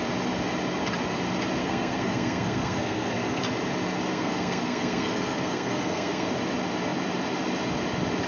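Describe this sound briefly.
JCB 3DX backhoe loader's diesel engine running steadily while the backhoe arm works.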